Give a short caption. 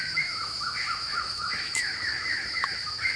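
Forest ambience: birds calling in quick trains of short notes, over a steady high-pitched insect drone.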